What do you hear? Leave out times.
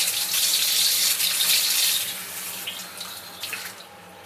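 Kitchen tap running over a bunch of long green vegetable stalks being rinsed in a stainless steel sink.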